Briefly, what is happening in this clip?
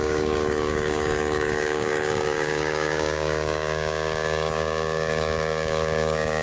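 Motorcycle engine running at a steady speed, driving a 3-inch self-priming centrifugal water pump.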